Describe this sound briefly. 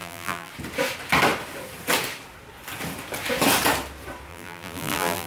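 Cardboard box being opened by hand: flaps and packing pulled and folded back in an uneven string of crackles and scrapes.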